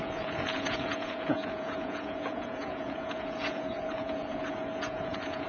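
Steady deck noise of a ship under way through brash ice: a continuous hum with one held tone, a hiss, and scattered light ticks, with one sharp knock about one and a half seconds in.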